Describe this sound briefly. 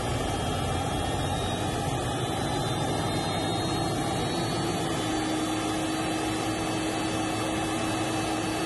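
Large high-bypass turbofan jet engine running during start-up.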